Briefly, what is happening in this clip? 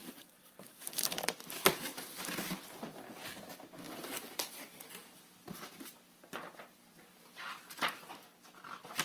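Cardboard shipping box and its packing being handled and pulled apart. Irregular rustling, crinkling and tearing, with a few sharper knocks.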